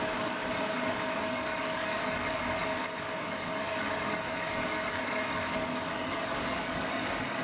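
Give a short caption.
Metal lathe spinning a 4140 steel hollow-bar sleeve at 440 RPM while a boring bar takes a 1.5 mm cut inside the bore.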